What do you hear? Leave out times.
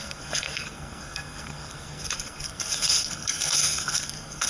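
Dry leaf litter and loose soil being scraped and pushed back over a small dug hole with a hand trowel.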